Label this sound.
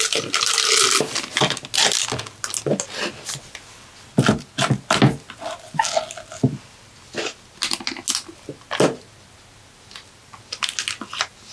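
hand mixer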